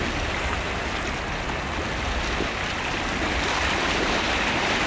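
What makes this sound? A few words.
ship engine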